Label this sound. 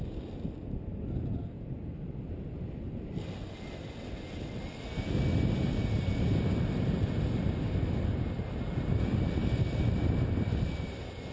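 wind noise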